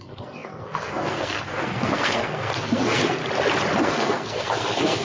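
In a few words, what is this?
water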